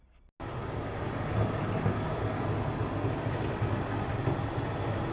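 Water running from a tap into a bathtub, a steady rushing that starts abruptly about half a second in.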